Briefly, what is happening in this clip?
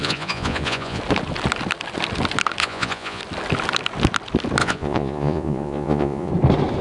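Rain hitting a car's roof and windows, heard from inside the car as a dense run of sharp taps.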